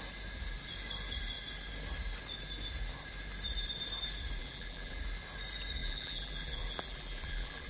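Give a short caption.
Tropical forest insect chorus.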